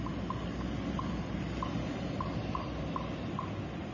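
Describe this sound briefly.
Steady street traffic noise, with a Mercedes-Benz 1626 coach's diesel engine running as the coach pulls out slowly.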